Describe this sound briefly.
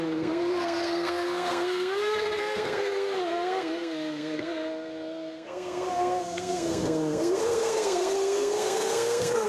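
Suzuki GSX-R 1000 inline-four motorcycle engine in a small Zastava 750 race car, revving high and hard, its pitch climbing through the gears and dipping and wobbling as it lifts and shifts down for corners.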